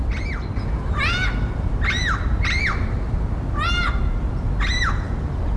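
Yellow-headed Amazon parrots squawking: about six short, harsh calls roughly a second apart, each rising then falling in pitch.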